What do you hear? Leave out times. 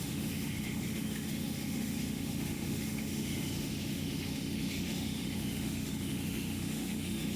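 Engine of a bangka outrigger boat running steadily while under way, with a constant hiss over it.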